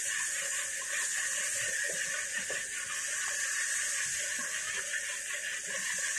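Besan batter sizzling steadily in a wok of hot oil as it is pushed through a perforated plate and fried into jhuri bhaja (gram-flour sev) strands. The sizzle cuts off suddenly near the end.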